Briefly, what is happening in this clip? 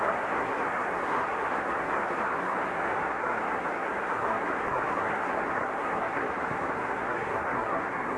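Audience applauding.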